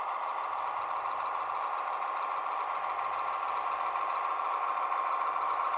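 ESU LokSound 5 sound decoder in a Jouef model SNCF X4700 diesel railcar playing its diesel engine running sound through the model's small speaker as the railcar rolls along the track. The sound is thin, with little bass, and swells slightly near the end.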